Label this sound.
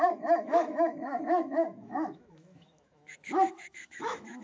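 dog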